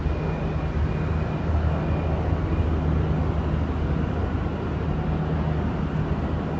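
Hamburg S-Bahn class 474 electric multiple unit pulling slowly out of the station, giving a steady low electrical hum over a wash of noise.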